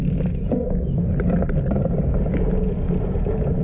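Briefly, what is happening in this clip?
Mountain bike being ridden over a rough trail: a loud, steady rumble from the tyres and frame, with frequent clicks and rattles from the bike.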